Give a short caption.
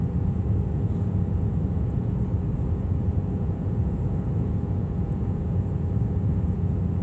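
Airbus A319 cabin noise on approach, heard from a window seat beside the wing: the steady drone of the engines and airflow, with faint steady whines on top.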